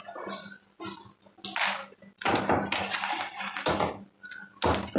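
Handling noises from unwinding a hair crimper's power cord: irregular rustling with a few sharp knocks about four and a half seconds in.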